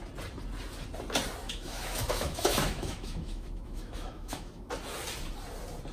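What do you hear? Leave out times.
A floor mop swept and scraped across a hard floor while a dog chases and lunges at it: irregular scuffs, knocks and skittering, with several sharper knocks scattered through.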